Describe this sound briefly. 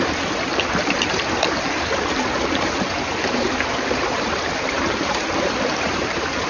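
Mountain stream running steadily, with a few sharp clicks from gear being handled.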